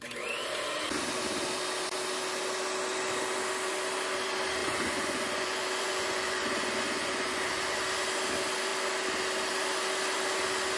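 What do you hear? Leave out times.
Scattered sharp taps and knocks as eggs are cracked into a bowl.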